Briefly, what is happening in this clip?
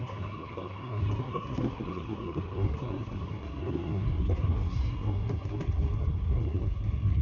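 An electric suburban train, a High Capacity Metro Train, running past: a steady rumble of wheels on rail with scattered clicks and a faint steady whine.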